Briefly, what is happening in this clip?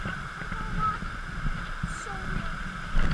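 Steady rushing of a mountain creek under low thumps and rumble from a moving, body-worn action camera on a trail.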